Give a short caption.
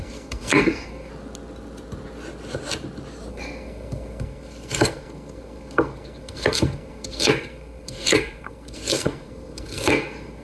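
Kitchen knife chopping carrots on a wooden cutting board.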